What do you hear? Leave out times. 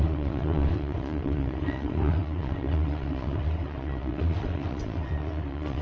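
Passenger train running along the line, heard from inside the carriage: a steady low rumble of wheels on the rails, with a few faint clicks.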